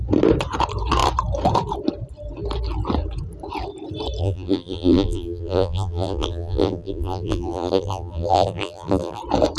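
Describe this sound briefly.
Close-miked chewing with frequent irregular crisp crunches and wet mouth noises.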